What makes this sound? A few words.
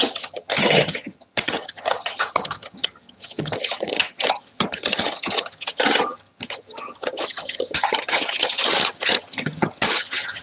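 shrink wrap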